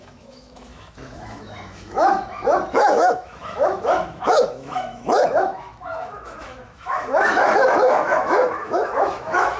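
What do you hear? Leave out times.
Several shelter dogs barking in their kennels.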